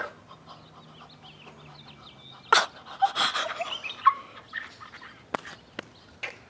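Elephant's-toothpaste foam, hydrogen peroxide decomposing fast over a potassium iodide catalyst, gushing from a 5-litre Erlenmeyer flask and splattering on the ground. Sharp splats come throughout, with a loud gurgling, sputtering burst about two seconds in.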